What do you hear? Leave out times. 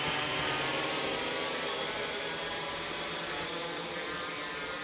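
IdeaFly IFLY-4 quadcopter's four electric motors and propellers spinning up with a rising whine.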